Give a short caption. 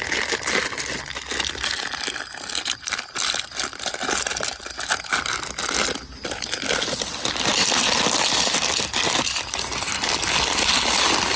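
Crinkling and rustling of a plastic snack packet being handled.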